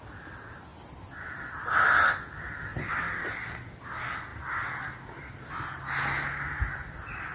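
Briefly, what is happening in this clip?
Birds calling outdoors.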